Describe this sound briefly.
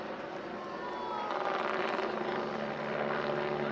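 Military helicopter flying overhead, its rotor and turbine engines running steadily.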